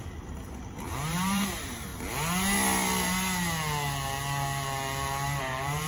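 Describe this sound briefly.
A chainsaw cutting palm fronds at the crown of a palm, its engine revving up and dropping back over and over as each cut is made.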